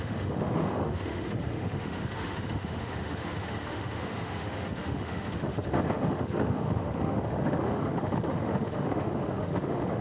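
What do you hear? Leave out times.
Engine of a moving road vehicle running steadily as it drives along, heard from on board with a continuous rumble.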